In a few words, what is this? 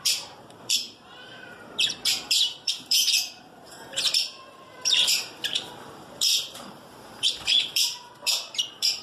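lovebird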